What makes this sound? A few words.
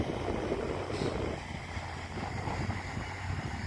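dump truck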